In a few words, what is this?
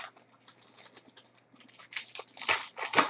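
foil wrapper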